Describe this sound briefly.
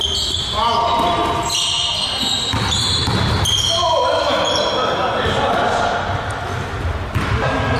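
Pickup basketball game on a hardwood gym court: a basketball being dribbled and bouncing, with players' voices and short high sneaker squeaks in a large, echoing gym.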